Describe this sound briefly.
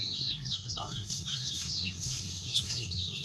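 A brood of desi chicks peeping constantly in quick, high cheeps.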